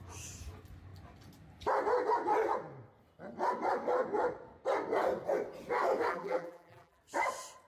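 A large dog barking in six loud bouts, starting about one and a half seconds in.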